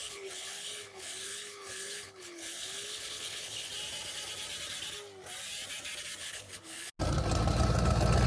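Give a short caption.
Corvette V8 held at high revs during a burnout, its pitch wavering, with the hiss of spinning tyres.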